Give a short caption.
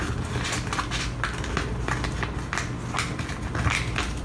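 White paper being folded and creased by hand on a tabletop: irregular rustling and crinkling, with short sharp clicks and taps as fingers press down the folds.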